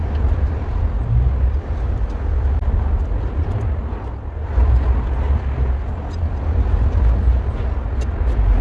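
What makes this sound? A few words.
ratchet wrench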